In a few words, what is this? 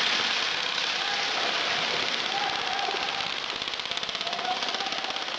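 airsoft gun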